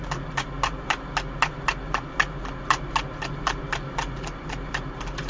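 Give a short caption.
A tarot deck being hand-shuffled.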